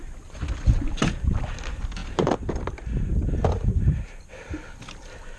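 Irregular knocks and water sloshing against an aluminum boat's side as a large fish is held in a landing net at the gunwale, with a few sharper clicks.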